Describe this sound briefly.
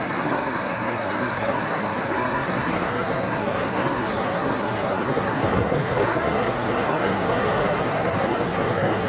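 Rough sea, with waves breaking on the beach in a steady rush of surf.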